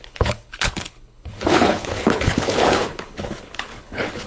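Plastic tackle packaging crinkling and rustling as it is handled. A few sharp clicks come in the first second, then a longer burst of crinkling.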